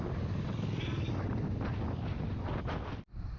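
Wind noise on the microphone of a camera riding on a moving bicycle, mixed with road traffic. The sound cuts off abruptly about three seconds in, then carries on quieter.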